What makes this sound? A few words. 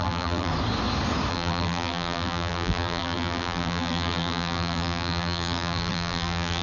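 traffic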